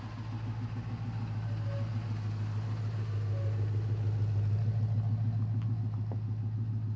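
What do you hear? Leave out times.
1987 Jeep J10's AMC 360 V8 running steadily as the truck pulls away and drives off.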